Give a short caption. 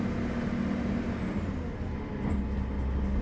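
Cummins L10 diesel engine of a 1990 Gillig Phantom transit bus running under way, heard from inside the passenger cabin as a steady low drone whose pitch shifts as the bus drives.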